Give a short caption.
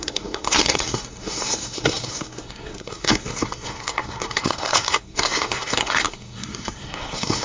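Foil trading-card packs from a Chronicles football hobby box crinkling and tearing as the box is opened and the packs are handled and ripped open.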